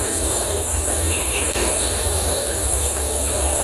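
Forest ambience: a steady high-pitched drone of insects, with a short arched call note repeated a little more than twice a second and one faint click.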